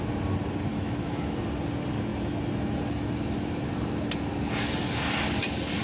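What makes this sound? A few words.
metal parts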